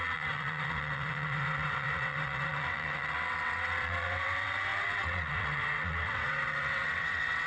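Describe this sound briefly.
Onboard sound of a Formula Predator's single-seater's 600cc motorcycle engine under racing load. The engine note falls and climbs again several times as the car slows into corners and accelerates out, with a constant rush of noise over it.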